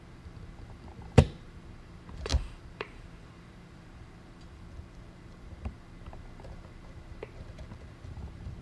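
Sharp clicks and taps from laparoscopic instruments handling a suture in a box trainer, over a faint steady hum. The loudest click comes about a second in, another about a second later, with a few softer ones after.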